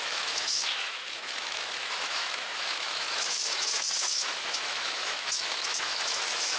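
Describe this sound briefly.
Steady rushing hiss of wind and rolling noise on a camera carried along a path, with several short, louder crackles and knocks scattered through it.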